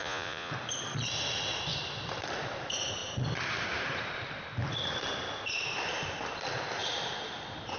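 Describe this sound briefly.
Squash rally: the ball is struck by rackets and hits the court walls in a run of sharp knocks, mixed with short high shoe squeaks on the wooden floor.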